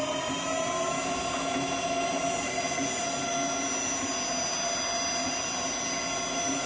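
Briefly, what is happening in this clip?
Empty double sigma-blade kneader mixer running.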